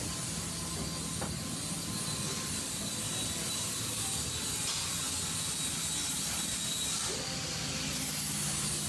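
Steady hiss with a low hum underneath, broken only by a couple of faint knocks.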